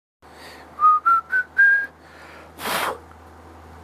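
A man whistling four short notes, each a step higher than the last, about a second in. A short puff of noise follows near the end.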